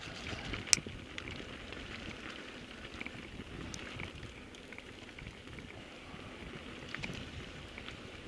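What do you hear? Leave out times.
Mountain bike rolling fast down a rough dirt trail: a steady crackling rush of tyres on dirt, broken by sharp rattles and knocks from the bike over bumps.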